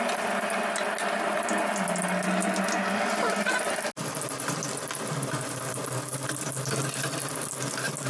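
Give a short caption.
Besan-battered green chillies (mirchi pakoras) frying in hot oil in a kadhai: a steady sizzle with many small crackles and pops.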